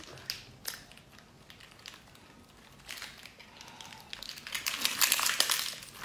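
Close-up eating sounds: a person biting and chewing crunchy food, with crisp crackling crunches that come thick and loud about four and a half seconds in.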